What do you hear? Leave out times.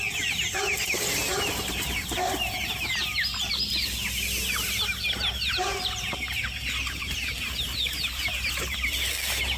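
A flock of free-ranging chickens clucking on and off, over a constant scatter of high, short peeps.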